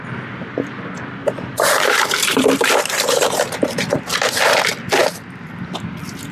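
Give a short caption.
Crushed ice and meltwater being worked in a fishing cooler as a sheepshead is put in on ice.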